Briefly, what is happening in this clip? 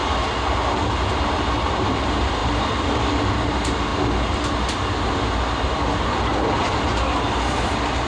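Cabin noise of an Odakyu 4000 series electric train running between stations: a steady rumble of wheels on rails, with a few faint clicks.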